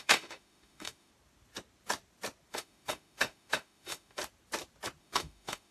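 Tarot deck being overhand-shuffled in the hands: a run of sharp card slaps, uneven at first, then settling into about three a second.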